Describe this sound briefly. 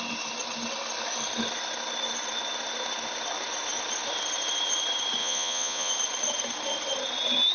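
Ryobi 18-volt 10-inch cordless chainsaw running and cutting through a log.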